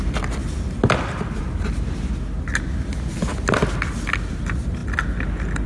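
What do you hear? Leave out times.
Automatic labeling machine running with a steady low hum, while hollow white plastic lids click and knock irregularly against each other on its conveyor and in a hand.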